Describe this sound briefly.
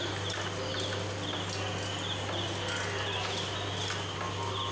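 A bird chirping over and over in short high calls, over a steady low hum.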